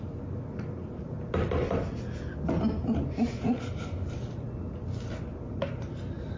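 Silicone spatula knocking and scraping against a saucepan as the last of the cream is scraped out: a few sharp knocks about one and a half seconds in, then a quick run of short scrapes and taps, and one click near the end.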